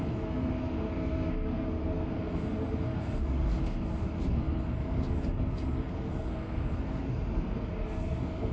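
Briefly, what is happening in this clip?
Hydraulic excavator's diesel engine and hydraulics running steadily under load while digging soil and loading a dump truck, a low drone with a steady whine over it. Occasional scrapes and knocks come from the bucket working in the dirt.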